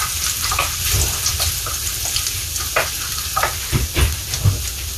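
Minced garlic frying in butter and oil in a wok: a faint, thin sizzle with scattered crackles. A few soft knocks come about four seconds in.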